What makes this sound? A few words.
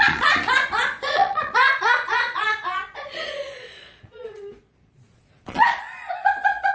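laughter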